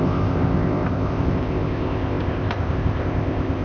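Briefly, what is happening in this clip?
Steady road and engine noise inside a moving car's cabin.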